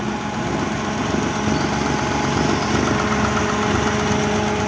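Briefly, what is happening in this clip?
Perodua Kancil's small three-cylinder petrol engine idling steadily.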